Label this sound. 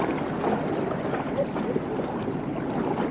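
water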